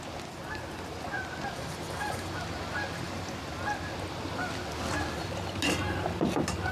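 Birds calling faintly again and again in the background. About six seconds in come a few sharp crackles and rustles as a gloved hand spreads crushed eggshell into the shredded-paper bedding of a worm composting bin.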